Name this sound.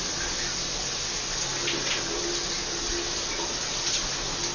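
shower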